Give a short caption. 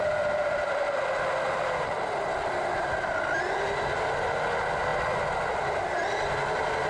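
Traxxas UDR radio-controlled truck's brushless electric motor whining as it drives across grass, the pitch gliding up and down with the throttle, over the rumble of the drivetrain and tyres, heard from a camera mounted on the truck.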